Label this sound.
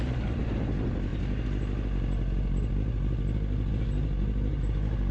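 motorcycle engine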